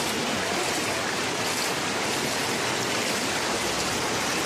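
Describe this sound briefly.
Floodwater rushing across a road, a steady, even rush of water noise.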